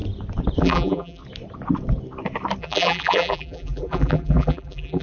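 Water sloshing and splashing with irregular knocks while a freshly caught red tilapia is handled and put into a net keepnet standing in the shallows. The strongest splashes come about half a second in and again between two and a half and four and a half seconds in.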